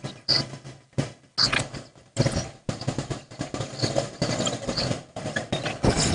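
Gas welding torch flame hissing while filler rod is fed into a stainless steel exhaust header joint; the hiss comes and goes in short broken patches with small irregular ticks.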